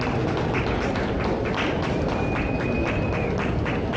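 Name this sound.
clapping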